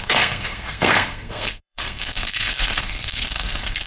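Foil-wrapped trading card pack being crinkled and torn open by hand: two brief rustles, then a running crackly crinkle. The sound cuts out completely for a moment just before halfway.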